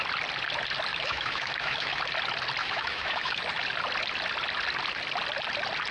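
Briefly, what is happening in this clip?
Water steadily splashing and pouring from a small backyard pond's spillway waterfall and fountain jets into the pond.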